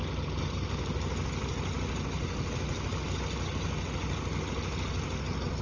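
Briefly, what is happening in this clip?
BA Swallow light aircraft's piston engine catching on a hand-swung propeller.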